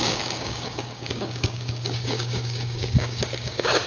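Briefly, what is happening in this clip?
Plastic courier mailer and the black plastic wrapping inside it being handled and torn open, a crinkling, crackling rustle of plastic throughout.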